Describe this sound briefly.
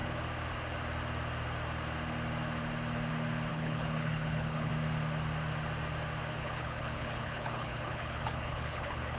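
Steady low hum with several fixed tones and a faint hiss: background noise of the recording setup.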